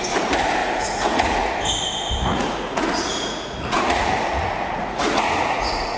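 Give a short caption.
Squash rally: the ball is struck by rackets and thuds against the court walls in quick, irregular succession, with short high squeaks between the hits.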